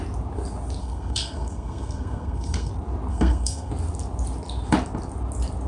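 Fingers mixing rice and dal on a metal plate: soft wet squishing, with a few sharper clicks now and then.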